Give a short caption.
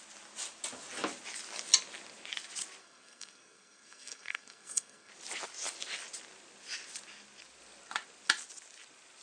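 Metal-on-metal clinks and taps of a small spanner and pliers working the pivot nut off a pair of old tin snips, with the snips shifting on a hard surface. Scattered sharp clicks throughout.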